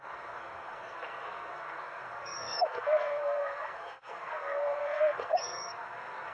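Siberian husky giving a short whining call, about two and a half seconds in and again about two seconds later, over a steady background hiss.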